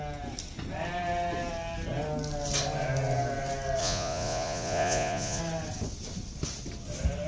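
A pen full of goats and sheep bleating, several calls overlapping and following one another without a break.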